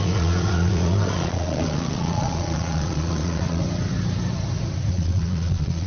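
Steady low rumble of a motor vehicle engine running, loudest in the first second or so.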